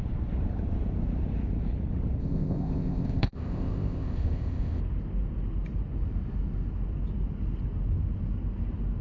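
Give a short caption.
Steady drone of the boat's 12 hp Hangkai outboard motor running under way, mixed with wind rushing on the microphone.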